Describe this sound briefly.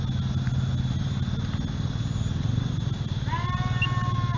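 Rustling and snapping of bamboo leaves and twigs underfoot as someone pushes through undergrowth.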